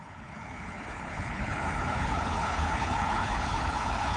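A train approaching and running past, growing louder over the first two seconds and then holding at a steady, loud rumble.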